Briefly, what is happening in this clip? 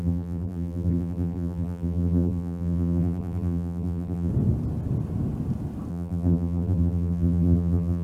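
Wind buffeting the microphone outdoors: an irregular low rumble that swells and fades.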